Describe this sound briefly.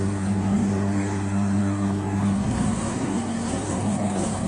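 A 3 HP three-phase electric lawn mower running steadily while being pushed across grass: a constant motor hum under a noisy rush from the cutting.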